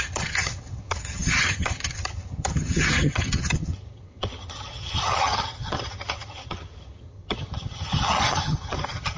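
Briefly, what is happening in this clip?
A field hockey stick tapping and dragging a ball back and forth on artificial turf.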